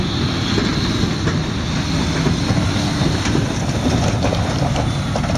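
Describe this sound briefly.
Claas Lexion combine harvester running while it cuts wheat, a steady engine and machinery drone that grows slightly louder as the machine comes closer.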